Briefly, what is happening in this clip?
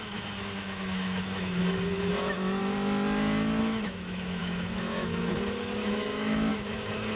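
Caterham race car's 2.3 Cosworth engine at racing speed, heard onboard in the open cockpit over a steady hiss of wind and road noise. The engine note climbs through the gears, holds nearly steady on the straight.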